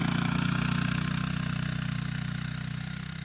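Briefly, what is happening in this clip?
Quad (ATV) engine running steadily close by.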